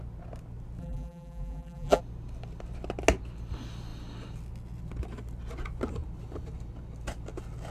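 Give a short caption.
Hands handling and tearing cardboard packaging to remove its UPC barcode: a scattered run of scrapes, rustles and sharp clicks.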